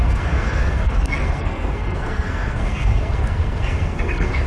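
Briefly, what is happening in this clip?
Crows cawing in short calls, some in quick runs of three or four, over a steady low rumble of street ambience.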